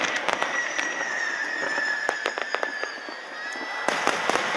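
Fireworks going off: a rapid run of sharp bangs and cracks, a long high whistle slowly falling in pitch through the middle, then another flurry of bangs and crackles about four seconds in as a large glittering burst opens.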